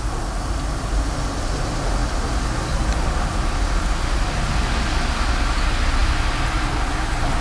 all the mornings of the ... - jan 24 2013 thu
24 January 2013, 08:24